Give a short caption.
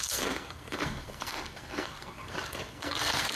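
Two people crunching and chewing Ruffles potato chips.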